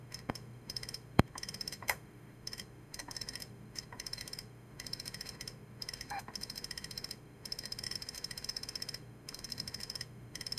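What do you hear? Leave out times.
Failing 2.5-inch laptop hard drive in a docking station, its heads clicking and ticking in fast irregular runs over a steady high whine and low hum: the clicking of a drive that is failing.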